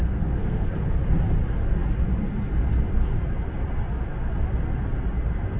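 Vario low-floor tram running along the track at speed, heard from inside the driver's cab: a steady low rumble of wheels on rails and the running gear, after accelerating toward 50 km/h.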